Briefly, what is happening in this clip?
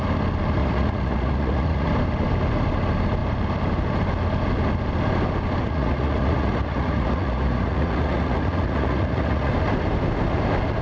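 Harley-Davidson V-twin motorcycle engine running steadily at highway cruising speed, heard from on the bike as an even, low drone that does not change pitch.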